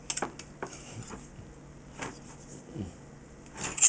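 Knife trimming excess pie dough around the rim of a pie pan: scattered light scrapes and clicks of the blade against the pan's edge, over a low steady hum.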